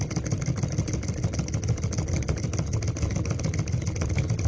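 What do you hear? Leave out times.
Homemade solenoid engine running fast: the magnet plunger in the syringe-wound copper coil shuttles back and forth, driving the crank and flywheel with a rapid, steady clatter.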